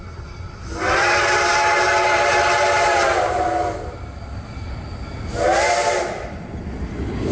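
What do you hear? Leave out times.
Reading & Northern T1 2102, a 4-8-4 steam locomotive, sounding its steam whistle in the grade-crossing pattern.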